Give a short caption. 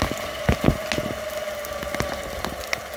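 Electric 12,000 lb winch motor whining steadily under heavy load as it pulls a birch stump, its pitch sagging slightly. Sharp cracks and snaps come throughout as the roots give.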